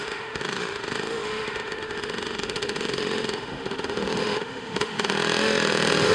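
Dirt bike engine revving up and down as it rides through soft sand, getting louder near the end, with a brief drop in the engine note about four and a half seconds in.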